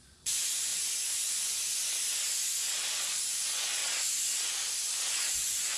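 Air-driven primer spray gun with a bottom cup spraying thick polyester primer: a steady, loud hiss of compressed air that starts abruptly about half a second in and stops at the end. The gun is set to higher air pressure and reduced fluid volume to atomize the thick primer smoothly.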